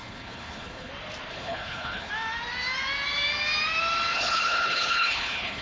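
Brushless electric motor of a Drifter MK2 RC speedboat (Leopard 4074, 2150kv) running at high speed, a whine that rises steadily in pitch and grows louder for about four seconds, then drops and fades away about four and a half seconds in.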